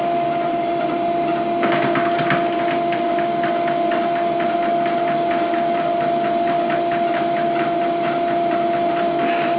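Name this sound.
machine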